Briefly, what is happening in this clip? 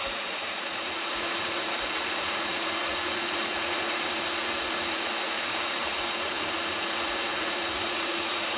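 Ufesa electric stand mixer running steadily with a constant hum.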